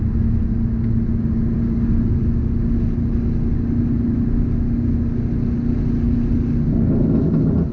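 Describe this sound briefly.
2004 Subaru WRX STI's turbocharged 2.5-litre flat-four with a Tomei exhaust, heard from inside the cabin.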